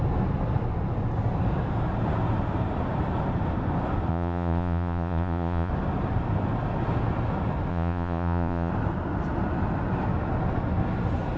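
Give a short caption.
Steady road noise inside a car's cabin while driving along a highway: a constant low rumble of tyres and engine.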